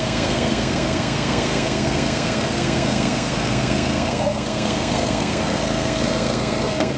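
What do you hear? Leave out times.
Small gasoline engines of hydraulic firewood splitters running steadily, with their pitch shifting a couple of times. People talk in the background.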